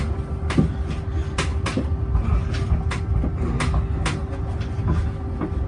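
Cabin of a Heathrow ULTra pod, a small battery-electric driverless vehicle, running: a steady low rumble under a constant hum, with sharp clicks and knocks about every half second.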